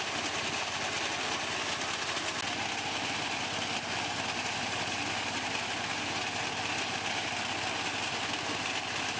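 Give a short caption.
Tractor engine running steadily.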